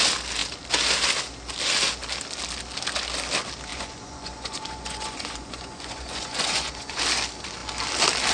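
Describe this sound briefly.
Clear plastic packing wrap rustling and crinkling in irregular bursts as a rifle is worked out of it by hand.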